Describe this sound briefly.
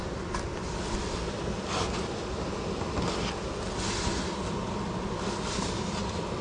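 Honeybee swarm buzzing: a steady, many-toned drone of many bees in flight, with a few faint rustles.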